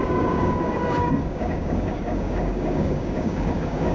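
A30B tram running at speed, heard from inside the passenger cabin: a steady rumble of wheels on the rails. A high whine sinks slightly in pitch and fades out about one and a half seconds in.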